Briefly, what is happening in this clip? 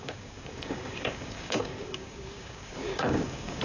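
Pliers clicking and knocking against the fuel-line hose clamp as it is worked loose: a scatter of short, sharp metal clicks.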